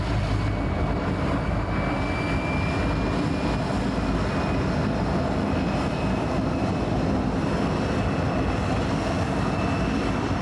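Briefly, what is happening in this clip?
MiG-15 UTI jet trainer's turbojet at takeoff power.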